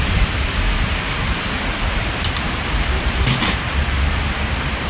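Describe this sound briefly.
Steady outdoor background noise, a low rumble and hiss.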